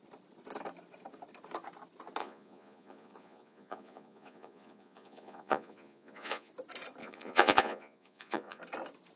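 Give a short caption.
Galvanized steel profiles and small screw hardware being handled: scattered clicks, light clinks and short metallic rattles as a screw and nut are fitted and turned with a wrench.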